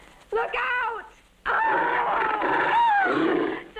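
A film monster's animal-like vocal cries: a short cry about half a second in, then a longer, louder one from just under two seconds in until near the end, its pitch wavering.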